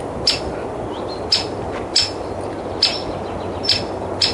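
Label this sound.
footsteps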